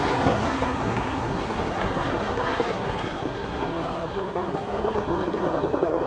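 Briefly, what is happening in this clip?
Distant Class 37 diesel locomotive on a railhead treatment train.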